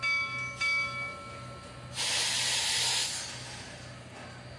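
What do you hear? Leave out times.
Reading 2102 steam locomotive.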